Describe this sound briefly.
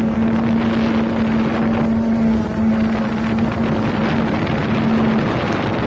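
Drone motors and propellers buzzing steadily, heard close from the aircraft itself, the pitch shifting slightly as it manoeuvres.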